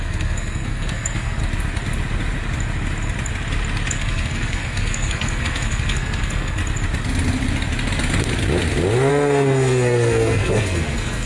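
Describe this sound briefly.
Motorcycle engine running at low speed, its revs rising and falling several times.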